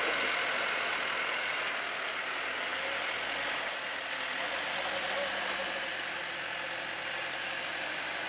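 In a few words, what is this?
vehicle engine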